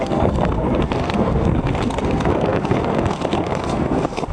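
Wind rushing loudly over the rider's camera microphone as a coloured cob canters, with its hoofbeats under the wind noise.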